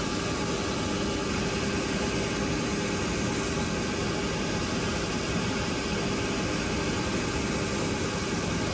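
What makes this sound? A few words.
trimming machine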